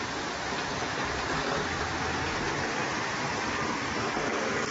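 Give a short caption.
Steady rain falling on paved ground, a continuous even hiss.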